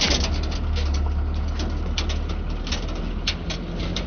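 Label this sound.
engine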